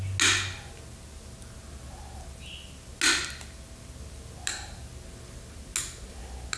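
Cutting pliers snipping the molded flashing off a small artificial eye ring: five sharp clicks, the two loudest about half a second and three seconds in, then three fainter snips.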